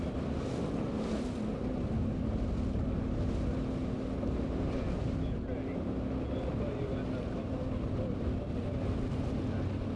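A motorboat engine running steadily with a low hum, under wind buffeting the microphone and the wash of choppy water. It cuts in abruptly just after the start.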